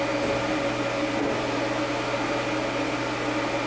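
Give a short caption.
Steady hum and whine of a TIG welding setup and its water cooler running.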